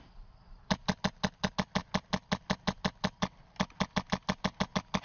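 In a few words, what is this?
airsoft gun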